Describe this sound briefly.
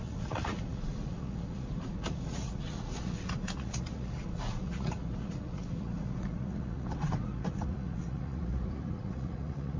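Cummins diesel engine of a 2016 Ram 5500 idling steadily, heard from inside the cab as a low hum. A few sharp clicks or knocks sound over it.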